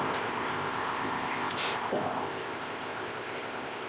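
A short hiss from an aerosol can about two seconds in, typical of a quick spray of silicone lubricant into paint for a pour, over a steady background hiss.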